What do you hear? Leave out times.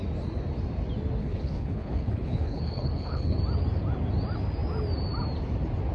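Outdoor park ambience: birds calling over a steady low city rumble.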